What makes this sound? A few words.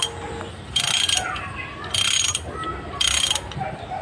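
ratchet wrench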